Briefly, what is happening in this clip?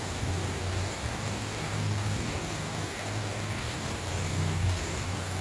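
Steady heavy rain pouring onto pavement, lawns and parked cars: a dense, even hiss with no letup.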